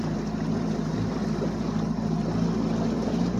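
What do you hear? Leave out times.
A fishing boat's outboard motor runs steadily under way, a constant engine hum over the rush of water and wind.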